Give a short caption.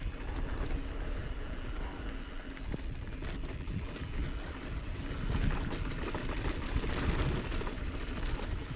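Wind rushing over the action camera's microphone during a fast mountain-bike descent, mixed with the tyres rolling over a loose dirt trail and the bike rattling over the bumps.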